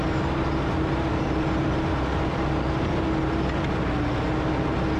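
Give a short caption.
Case 320TR skid steer's diesel engine running hard while towing a stuck 26,000 lb box truck on a rope.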